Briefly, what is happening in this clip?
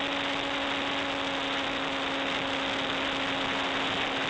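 Axi brushless electric motor and APC 10x5 propeller of an RC aerobatic plane, heard from a camera on the plane: a loud rushing sound carrying one steady tone.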